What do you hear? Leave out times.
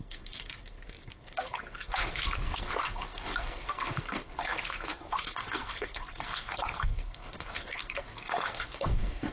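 A crappie splashing and thrashing in the water of an ice-fishing hole as it is reeled up and pulled out through the hole.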